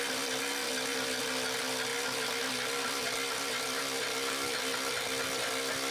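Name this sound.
motor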